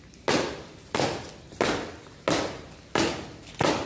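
A flag-raising troop marching in step, stamping their shoes on the paved ground in unison. There are six sharp stamps at a slow, even pace, about one every two-thirds of a second, starting about half a second in.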